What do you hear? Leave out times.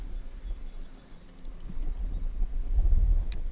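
Wind buffeting the microphone: a loud, uneven low rumble.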